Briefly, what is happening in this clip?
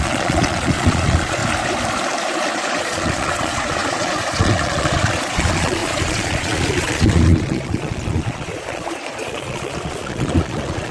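Water of a shallow stream running, an even rushing hiss with irregular low thuds underneath.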